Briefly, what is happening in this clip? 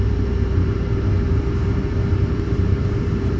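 Steady low hum and rumble with one constant faint tone above it, unchanging throughout: a machine running in the background.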